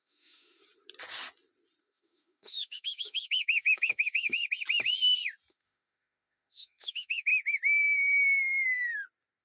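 Whistling in two phrases: a fast warbling trill, then after a pause another trill that settles into a long held note falling off at the end. A brief rustle comes just before, about a second in.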